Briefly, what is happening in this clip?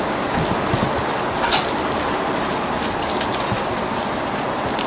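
Silicone pastry brush spreading butter inside the cups of a metal madeleine pan: quiet, soft wet brushing with scattered light clicks of the brush against the tin.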